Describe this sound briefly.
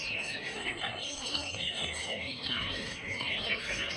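Many caged white-rumped shamas (murai batu) singing at once in competition: a dense, overlapping chorus of quick whistled phrases and chirps that goes on without a break.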